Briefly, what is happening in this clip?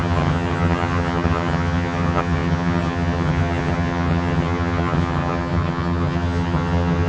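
Wind rumbling on the microphone, with a few light knocks.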